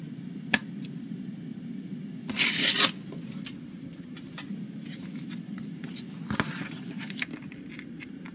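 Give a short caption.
Plastic CD jewel case being handled.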